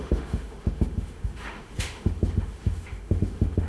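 Marker writing on a whiteboard: an irregular quick run of dull knocks as the marker and hand strike and press on the board, with a couple of brief scratchy strokes about halfway through.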